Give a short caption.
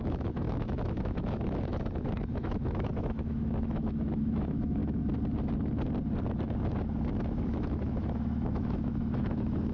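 Motorcycle engine running steadily while riding, with heavy wind noise on the microphone.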